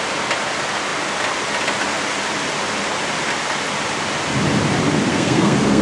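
Rain hissing steadily. About four seconds in, a low rumble of thunder rolls in and grows louder toward the end.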